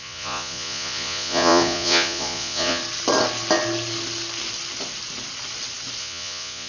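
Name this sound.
frying onions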